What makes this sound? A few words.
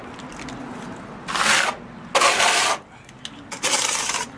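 trowel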